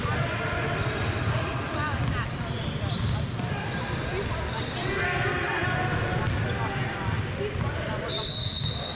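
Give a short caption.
Basketballs bouncing on a hardwood court in a large echoing gym, under steady indistinct chatter, with a few short high squeaks.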